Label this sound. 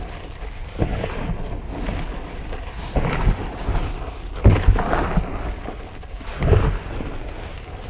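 chalk powder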